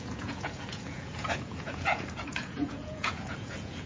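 A handful of short, sharp animal calls, the loudest about two seconds in, from the farmyard animals.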